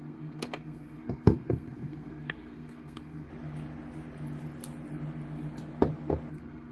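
Light clicks and knocks of nail polish bottles and tools being handled on a tabletop, the loudest about one and a half seconds in, over a steady low hum.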